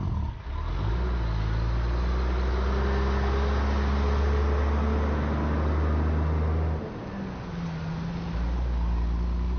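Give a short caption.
Semi truck's diesel engine running steadily as the grain truck drives along a gravel road.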